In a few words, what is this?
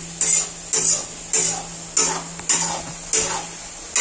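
fried potato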